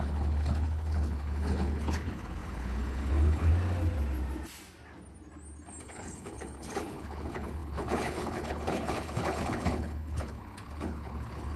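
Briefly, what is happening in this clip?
Heil Rapid Rail automated side-loader garbage truck on an Autocar ACX chassis running on the street, its engine rumbling steadily, with air brakes hissing and a few sharp knocks as it works its way along the carts.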